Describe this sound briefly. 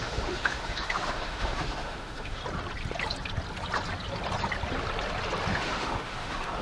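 Water splashing and trickling along the wooden hull of a sailing canoe under way, a steady hiss broken by many small splashes.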